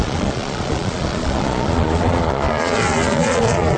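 Single-engine propeller aerobatic plane diving past: the engine and propeller drone comes in about halfway through and falls steadily in pitch as the plane passes.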